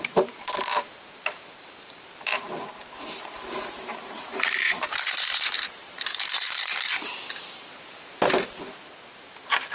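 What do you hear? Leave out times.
Plastic LEGO bricks and parts of a handmade LEGO coin-operated candy machine clicking and rattling as it is handled and worked by hand. Scattered clicks run throughout.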